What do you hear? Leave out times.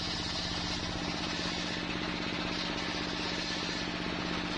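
Homemade engine-driven circular sawbench ripping jenitri wood planks. The engine runs steadily with a fast, even pulse, and the blade's cutting hiss rises and falls several times as boards are pushed through and pulled back.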